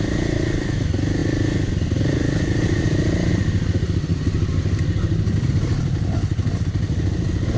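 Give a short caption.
Kawasaki KLX300R dirt bike's single-cylinder four-stroke engine running under load on a rocky trail.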